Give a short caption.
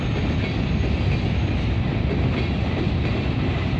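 Freight cars rolling past at close range: a steady, loud rumble of steel wheels on rail with clickety-clack from the wheels crossing rail joints.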